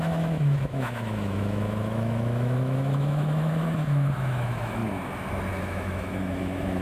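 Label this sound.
car exhaust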